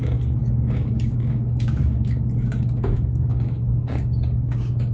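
Crunching and chewing of Takis rolled corn tortilla chips: scattered short, crisp crackles over a steady low hum.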